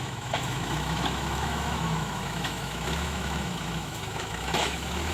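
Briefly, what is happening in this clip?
Case 580K backhoe loader's four-cylinder diesel engine running.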